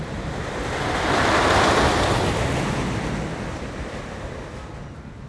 *Binaural recording* Amusement park, waves, seagulls, a roller coaster run with no passengers, distant boat motoring out into the bay, chatters.
CA-14 omnis > DR100 MK2